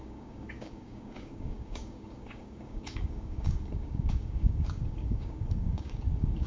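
Close-up chewing of a mouthful of paratha with aloo dum potato curry, with scattered soft clicks. It grows much louder about halfway through.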